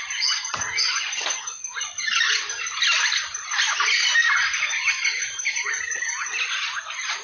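A chorus of many wild birds calling and squawking in short, overlapping, sweeping calls, over a steady high-pitched whine.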